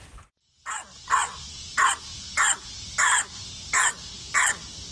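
French bulldog puppy barking: a string of about eight short barks at an even pace, roughly three every two seconds, starting about a second in.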